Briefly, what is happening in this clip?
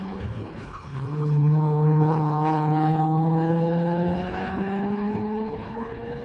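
Hill-climb race car's engine accelerating out of a hairpin.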